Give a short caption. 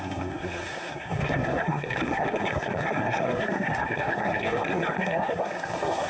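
Scuba diver's exhaled regulator bubbles rumbling and gurgling, muffled through an underwater camera housing. A brief hiss comes between bubble bursts, and there is a single knock late on.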